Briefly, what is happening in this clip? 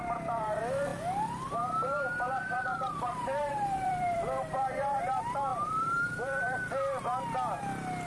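Police wail siren.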